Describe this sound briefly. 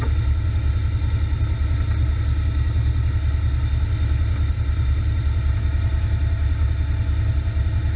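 Side-by-side off-road vehicle's engine running at a steady idle, heard from inside the cab as a loud, even low rumble.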